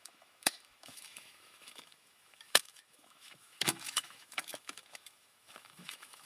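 Dry sticks and bark clacking and snapping as they are handled and stacked into a small fire lay: a string of sharp wooden knocks, the loudest a little under three seconds in, with a busier run of them from about four seconds.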